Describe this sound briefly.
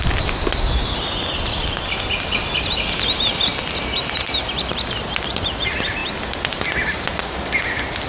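Songbirds singing in repeated trills and chirping phrases, over many sharp irregular clicks and snaps from a small wood fire crackling.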